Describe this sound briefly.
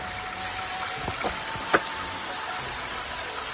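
Small mountain stream trickling steadily down a gully.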